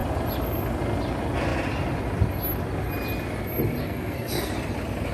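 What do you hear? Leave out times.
Loaded Scania semi-truck's diesel engine running steadily as it rolls slowly past, with tyres on asphalt.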